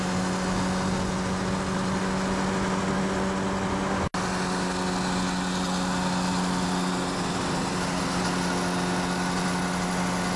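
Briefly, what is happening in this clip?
Kawasaki Ninja ZX-6R's inline-four engine running at a steady cruise on the freeway, a constant engine note over road and wind noise.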